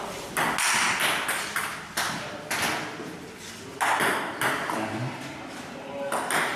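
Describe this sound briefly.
Voices calling out during a match, with repeated sharp knocks scattered between them.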